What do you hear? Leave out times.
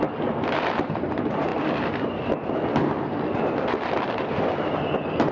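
Fireworks and firecrackers going off all over a city at once: a continuous rumble of distant bangs and crackling, with frequent louder reports standing out.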